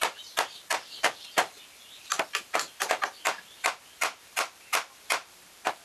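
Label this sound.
hammer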